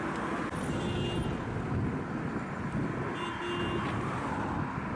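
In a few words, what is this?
engine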